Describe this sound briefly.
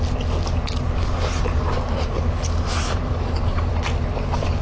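A person chewing and biting food eaten by hand, close to the microphone, with many short clicks and crunches scattered throughout. A steady low hum runs underneath.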